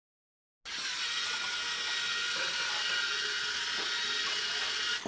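Silence for almost a second, then a LEGO Mindstorms EV3 robot's motors whirring steadily as it drives, stopping abruptly near the end.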